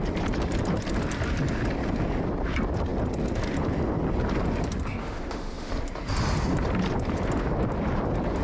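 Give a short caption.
Mountain bike riding fast down a dry dirt trail: wind buffeting the microphone over tyre noise on loose dirt and gravel, with steady rattling and knocking from the bike over bumps.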